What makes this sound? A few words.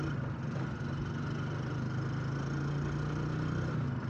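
vehicle engine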